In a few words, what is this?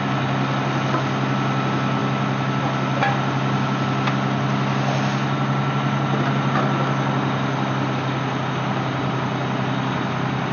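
fire truck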